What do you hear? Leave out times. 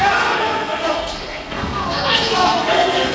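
Basketball bouncing on a hardwood gym floor during play, the knocks echoing in a large gym under voices from players and spectators.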